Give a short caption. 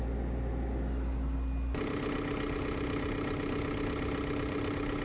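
Cat 305.5E2 CR mini excavator's diesel engine running steadily.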